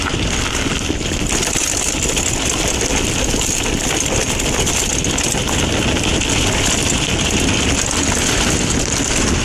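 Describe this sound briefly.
Mountain bike being ridden over a rough dirt track: a steady rushing noise of tyres and wind, broken by many small rattles and knocks from the bike.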